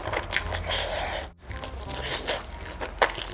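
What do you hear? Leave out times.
Close-miked eating sounds: wet chewing, mouth clicks and smacks of someone eating rice and chicken in gravy by hand.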